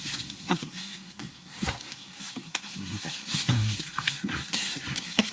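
Two border collies moving through dry leaves and pine needles on a forest floor, one digging and nosing through the litter, the other gnawing a fallen branch. The rustling and crackling of the leaves is broken by irregular sharp snaps and clicks.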